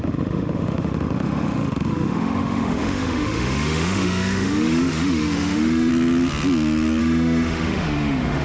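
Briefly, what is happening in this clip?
Honda CRF450R and Tornado 420cc dirt-bike engines at full throttle in a side-by-side run. Their pitch repeatedly climbs and drops as they shift through the gears.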